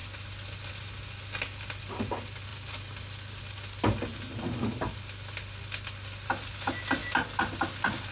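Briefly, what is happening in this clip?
Fried rice sizzling steadily in a pan as it is stir-fried.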